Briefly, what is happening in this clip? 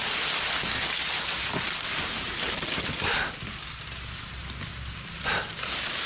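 Leaves and grass rustling and brushing close by in dense undergrowth, a steady hiss broken by a few sharp snaps or cracks.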